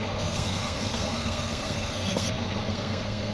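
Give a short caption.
Metal-cutting bandsaw running and cutting through a cast aluminium clamp: a steady motor hum under the hiss of the blade.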